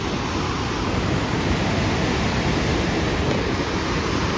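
A fast river rushing through a narrow stretch, with a steady, loud wash of churning water from its rapids.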